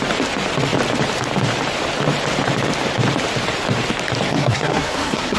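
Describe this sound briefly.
Heavy rain falling on a camping tarp and forest foliage, with many single drops tapping on the tarp.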